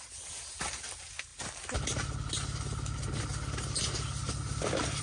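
Sleeping bags and foam sleeping pads being handled on a tent floor: rustling with a few sharp clicks and knocks. A steady low hum starts suddenly about one and a half seconds in.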